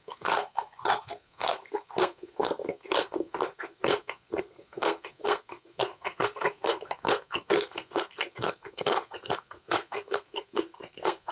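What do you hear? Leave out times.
Close-miked mouth sounds.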